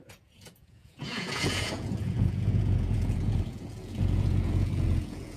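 1970 Chevrolet Camaro's 350 V8 started with the key: a few faint clicks, a brief crank about half a second in, then it catches and settles into a steady, low idle.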